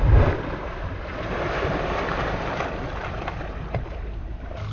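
A man plunging into the sea from a boat's bow: a heavy splash in the first half second, then the steady hiss and fizz of churned water around him as he surfaces.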